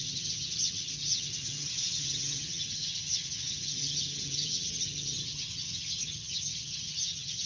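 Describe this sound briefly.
Dawn chorus: many birds chirping and twittering together from the trees, a dense, unbroken stream of short, high calls. A steady low rumble of background noise runs underneath.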